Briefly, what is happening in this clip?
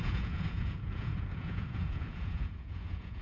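Wind buffeting the camera's microphone: a dense low rumble that swells and eases with the gusts.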